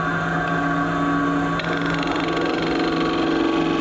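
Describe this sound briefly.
Wood lathe running while a spindle gouge cuts into a spinning bocote blank: a steady motor hum under the scraping hiss of the tool shaving wood, the cutting noise growing and easing in strength as the tool moves.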